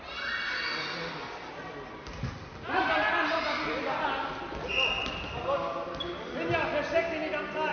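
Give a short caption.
Children's handball game in a large echoing sports hall.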